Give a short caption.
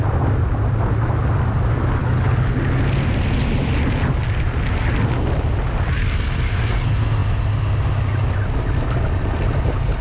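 Wind buffeting the microphone of a sport motorcycle riding at road speed: a loud, steady rumble, with the bike's engine running beneath it.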